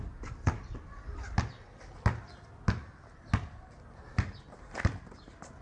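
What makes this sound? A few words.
basketball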